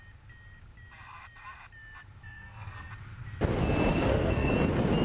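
Paragliding variometer beeping about twice a second, the climb tone that signals the glider is going up in lift, over a low wind rumble on the microphone. A little under three and a half seconds in, loud wind noise comes in suddenly and the beeps are higher, rising in pitch from beep to beep.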